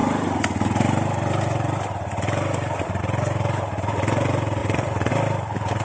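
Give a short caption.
Yamaha XG250 Tricker trail bike's single-cylinder engine running and revving as it picks its way over rocks and roots, with a few sharp knocks.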